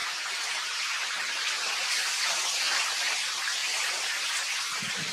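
Steady outdoor background hiss, even and unbroken, with a few faint low rustles near the end.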